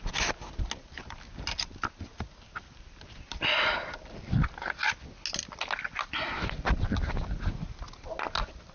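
Irregular clicks, taps and scrapes of a screwdriver and fingers working plastic fuel injector electrical connectors loose on a Mercedes M272 V6 intake, with one sharper click about four and a half seconds in.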